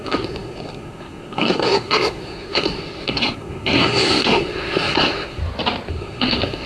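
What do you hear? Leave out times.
Plastic Schleich toy horse figure moved by hand across a gritty arena floor: irregular taps and crunchy scuffs as its hooves are knocked and dragged through the footing.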